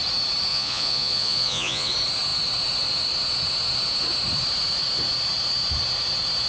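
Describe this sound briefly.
Brazing torch flame hissing steadily as it heats a copper refrigerant line joint, with a steady high whistle over it that dips briefly a few times.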